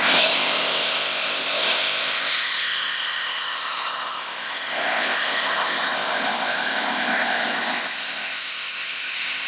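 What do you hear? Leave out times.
Twin JetCentral Super Eagle model jet turbines, about 30 lb of thrust each, on a large RC F-4 Phantom, running as it taxis. Their high whistling whine rises and falls in pitch with the throttle.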